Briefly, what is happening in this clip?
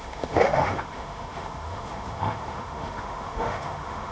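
Dogs scuffling about and digging in loose dirt, with footsteps on the forest floor.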